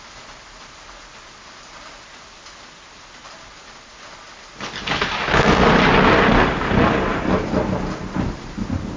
Sound effects > Natural elements and explosions
Lightning strike HQ
The sound of a lightning strike recorded in the city. The Tascam Portacapture X8 recorder was used.
thunderclap, lightning, thunderstorm, nature, weather, explosion, rain, thunder, sparks, storm, electricity, strike, impact, thunder-storm, field-recording